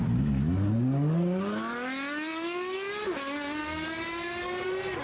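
Straight-piped Porsche 911 GT3 RS flat-six launching hard and accelerating away. The revs climb steeply, fall at an upshift about three seconds in, climb again, and fall at a second upshift near the end.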